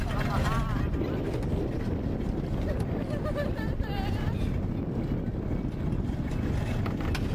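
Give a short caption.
Steady wind rumble on the microphone of a moving amusement-ride car.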